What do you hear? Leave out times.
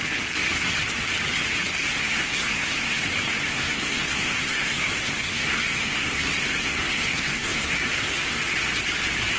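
Rain falling on a tiled patio.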